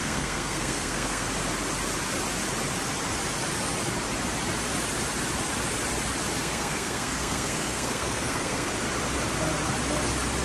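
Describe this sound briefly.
Chopped tomatoes sizzling steadily in a hot frying pan.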